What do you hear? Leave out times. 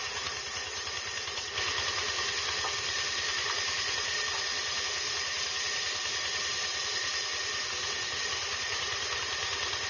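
Large sawmill band saw running steadily as it cuts lengthwise through a log: a loud, even, high hiss with a few constant tones.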